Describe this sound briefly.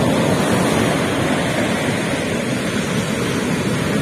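Sea waves breaking on a beach and foam washing up the shore.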